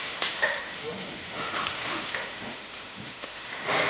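Meeting-room handling noise: papers being passed and shuffled, with a few sharp taps, under quiet, indistinct talk.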